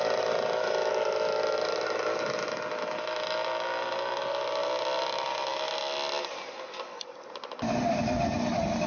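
A Goggomobil's small air-cooled two-stroke twin running as the car drives off; its pitch drops slightly and it fades away. About seven and a half seconds in, it cuts abruptly to another Goggomobil's engine running close up, louder and deeper.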